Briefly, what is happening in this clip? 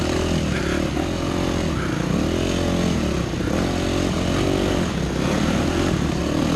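Yamaha 250F dirt bike's single-cylinder four-stroke engine under way, its note rising and falling continually as the throttle is worked over the rough trail.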